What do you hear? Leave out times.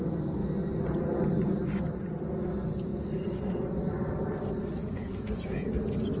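Asphalt roof shingles being handled, slid and laid into place.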